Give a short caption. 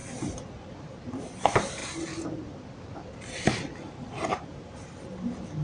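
Sheets of paper being handled and swapped by hand: a few short, faint rustles.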